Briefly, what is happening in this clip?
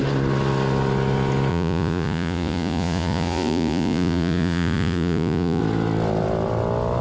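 Several pit bike engines racing together, their overlapping notes rising and falling as the riders accelerate and back off through the corners.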